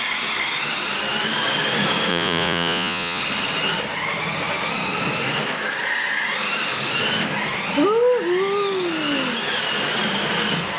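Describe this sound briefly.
Battery-powered 1:10 scale RC car's electric motor and drivetrain whining as it drives across a hardwood floor, the pitch rising and falling as it speeds up and slows.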